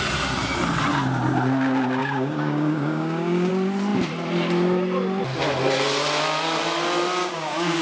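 Rally car engine revving hard, its pitch climbing and then dropping sharply at gear changes about four and a half and nearly five and a half seconds in, over the hiss of tyres sliding on the stage surface.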